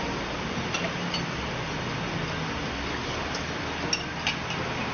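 Sweet and sour sauce bubbling in an aluminium wok over a gas burner: a steady hiss with a low hum beneath, and a few sharp clicks from about a second in.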